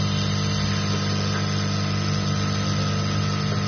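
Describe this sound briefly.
Hot-air rework station blowing on a phone circuit board: a steady hiss over a low electrical hum, with a couple of faint ticks from tweezers on the board.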